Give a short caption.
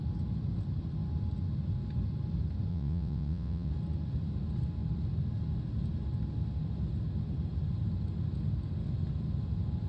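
Boeing 777 jet engines at takeoff thrust heard from inside the cabin, a loud steady rumble with a faint steady whine during the takeoff roll.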